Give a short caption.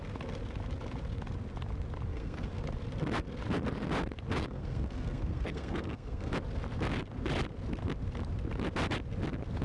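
Wind buffeting the microphone over the steady rumble of a wheeled dog-racing rig rolling fast along a dirt track.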